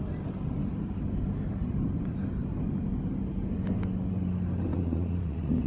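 Outboard motor of a small motorboat running steadily, a low drone that grows a little stronger in the second half.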